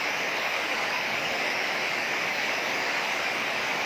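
Steady, loud hiss of heavy rainfall.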